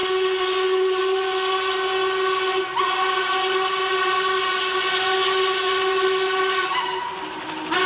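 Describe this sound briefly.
Norfolk & Western steam locomotive whistle blowing a long blast.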